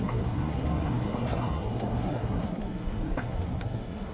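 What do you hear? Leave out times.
Road traffic.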